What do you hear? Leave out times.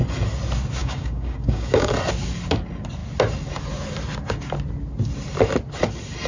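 Household steam iron being pushed over a cloth face mask on a hard board, a steady rubbing, with sharp knocks now and then as the iron is set down or bumps the board.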